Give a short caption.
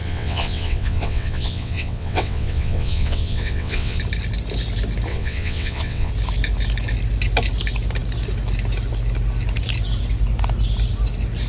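Cats crunching dry kibble, a quick irregular run of small crunches and clicks, over a steady low hum.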